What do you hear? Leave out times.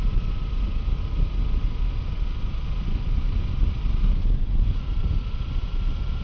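Sport motorcycle being ridden on the road.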